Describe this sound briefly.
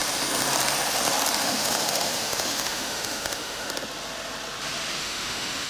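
N gauge model train rolling on TOMIX canted track: a steady rushing hiss of wheels and motor.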